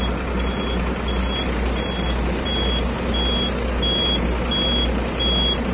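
Unic boom-truck crane's winch being run under the truck engine's power during a test after servicing, with a steady low drone. Over it a warning beeper gives a short high beep about three times every two seconds.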